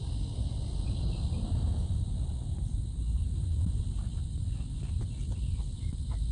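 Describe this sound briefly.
Steady chorus of insects, a continuous high-pitched buzzing at two pitches, over a low steady rumble.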